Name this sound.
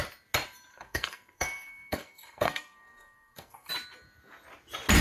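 glockenspiel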